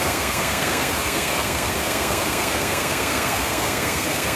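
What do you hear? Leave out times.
Loud, steady rushing noise, even from low to high pitch, with no rhythm or tone.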